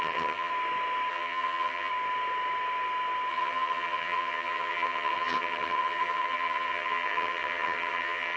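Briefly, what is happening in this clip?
Cobra UK75ST CB radio's loudspeaker putting out a steady test tone from a signal generator, with a hiss of noise around it. The receiver is picking up a weak test signal while its receive stages are peaked for the most recovered audio.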